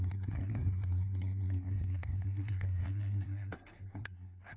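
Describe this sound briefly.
Steady, loud rumble of a bicycle being ridden on wet pavement, heard through a seat-post-mounted GoPro Hero 2 in its housing.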